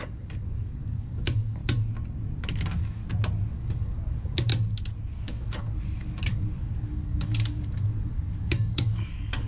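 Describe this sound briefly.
Socket wrench ratchet clicking in short runs as the wheel's lug nuts are snugged down by hand, over a steady low hum.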